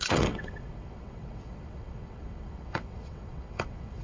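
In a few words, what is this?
door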